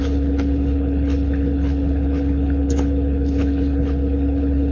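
A steady low hum with a constant tone runs throughout, under several light clicks of a fork against a dish.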